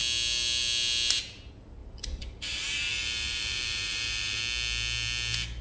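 Babyliss Skeleton FX cordless hair trimmer running with a steady high buzz, switched off a little over half a second in, then, after a couple of clicks, switched on again for about three seconds and off. Its cam follower has just been replaced to quiet its noise.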